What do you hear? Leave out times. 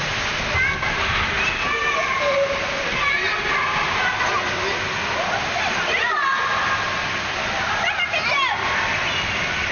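Steady rushing and splashing of water in a swimming-pool hall.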